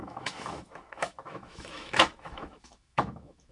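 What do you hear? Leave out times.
Tarot cards being shuffled by hand: a run of papery slides and sharp taps of cards.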